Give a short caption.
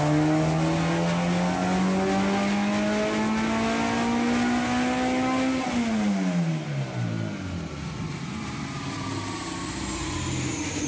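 Honda K20A3 four-cylinder engine doing a full-throttle pull on a chassis dyno.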